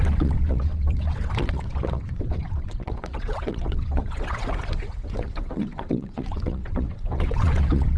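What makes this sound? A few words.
wind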